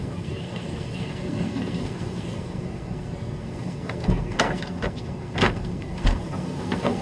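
Water running steadily in a bathroom, then a few sharp clicks and knocks from about four seconds in as the bathroom door is unlatched and swung open.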